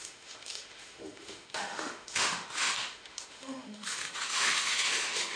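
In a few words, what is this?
wrapping paper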